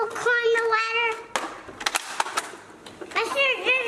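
A young child's high-pitched voice, with a few sharp clicks and knocks of hard plastic toy parts in the middle.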